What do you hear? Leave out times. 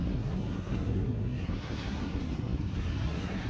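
Strong gusty wind buffeting the microphone in a steady low rumble, with small choppy waves washing onto the sandy shore.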